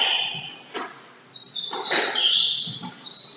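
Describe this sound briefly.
Squash rally.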